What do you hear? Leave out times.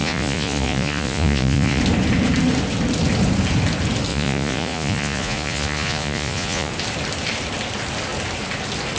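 Steady heavy rain falling.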